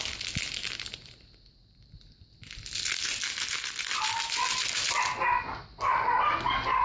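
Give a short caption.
Crinkly plush toy being squeezed and crumpled in hands.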